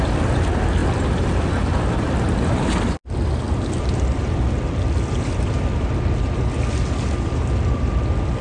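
Steady rush of wind and river water with a low rumble, as heard from a boat on the Niagara River. The sound drops out for an instant a little over three seconds in, and after that a faint thin steady whine runs under the rush.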